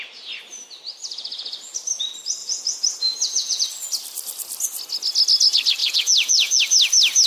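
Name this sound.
nature ambience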